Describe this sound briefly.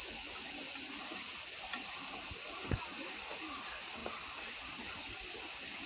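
A steady, high-pitched insect chorus, unbroken and even, with no single caller standing out.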